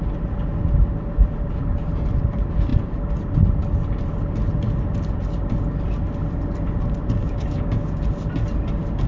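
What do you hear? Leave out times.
Wind buffeting the microphone and water rushing past the hull of a sailboat under way, in pulsing gusts.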